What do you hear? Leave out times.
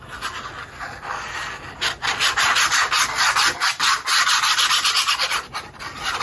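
A liquid-glue bottle's tip is rubbed back and forth across paper, spreading glue in many quick strokes, with paper rustling.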